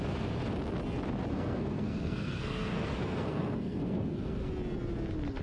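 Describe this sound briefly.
Yamaha sportbike engine running hard on a racetrack under heavy wind rush over the microphone.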